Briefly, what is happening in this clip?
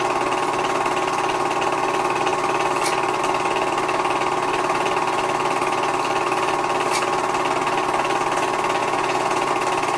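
Film projector running: a steady whirring hum with several fixed tones, and a few faint clicks scattered through.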